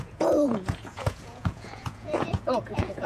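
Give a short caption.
A football being kicked and bouncing on tarmac: a series of short, sharp thuds at uneven intervals, with brief bits of voices.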